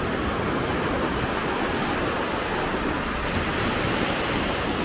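Small Mediterranean waves breaking and washing up onto a sandy beach: a steady surf noise, swelling a little in the middle.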